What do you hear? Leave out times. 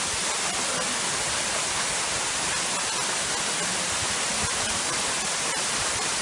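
Waterfall pouring into a rocky plunge pool: a steady, even rushing hiss that does not change.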